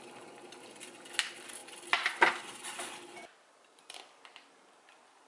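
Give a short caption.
Kitchen clatter.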